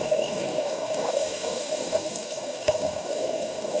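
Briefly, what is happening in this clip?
Underwater scuba-diving ambience, heard from inside the camera's housing: a muffled rush and bubbling of regulator exhaust bubbles that swells and eases in slow waves.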